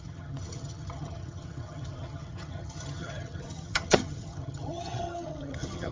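An arrow shot from a bow: a faint sharp click, then a loud, sharp smack about a fifth of a second later as it strikes the target.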